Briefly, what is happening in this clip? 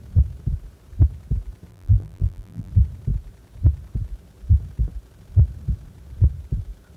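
A human heart beating at rest, heard close up: low thumps in a steady, even rhythm.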